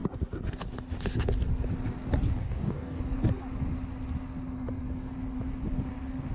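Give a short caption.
Wind rushing over the microphone and tyre rumble from a mountain bike riding fast on a paved path. A steady hum runs through most of it.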